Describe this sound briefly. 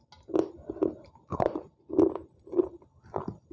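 Crunching bites and chewing of a soaked piece of earthenware clay pot.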